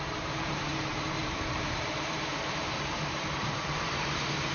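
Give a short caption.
Heavy farm diesel engines running steadily through several cut-together shots, with no speech.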